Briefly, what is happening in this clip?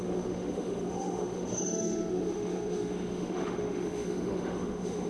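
LG WM3050CW front-load washing machine running with a load of clothes in the drum, a steady hum.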